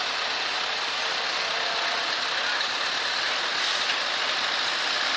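Heavy truck tractor units driving slowly, a steady noise of diesel engines and tyres on the road.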